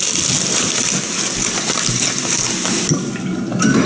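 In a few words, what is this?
plastic wrapper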